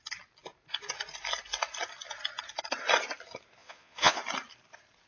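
Foil trading-card pack wrapper crinkling and crackling as it is torn open, in quick irregular crackles, with one sharper crack late on.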